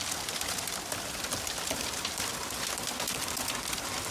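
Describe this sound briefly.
Keyboard typing in uneven runs of soft clicks, mixed with the irregular pops and steady hiss of a crackling fire.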